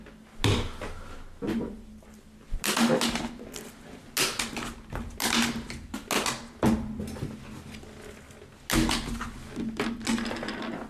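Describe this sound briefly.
A person's hands knocking and banging on a desk near the microphone.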